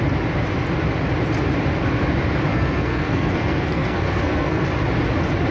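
Steady roar of water pouring over the Horseshoe Falls at Niagara: a constant, even rushing noise, heaviest in the low end, with no break or change.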